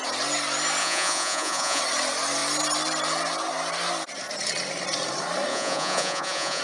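Mercedes-AMG GT's twin-turbo V8 revving up and down while its rear tyres squeal and spin in a smoky burnout, with a short break in the sound about halfway through.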